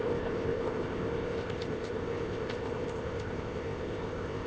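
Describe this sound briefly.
A steady background hum with one constant tone, and a few faint clicks and taps from a knife slicing butter and pats of butter being set down on aluminum foil.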